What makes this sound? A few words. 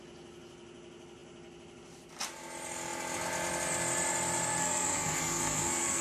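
machine motor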